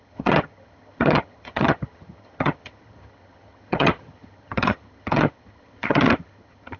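Wood chisel chopping out a mortise in a wooden strip: about ten sharp wooden knocks at an irregular pace, a few of them drawn out longer.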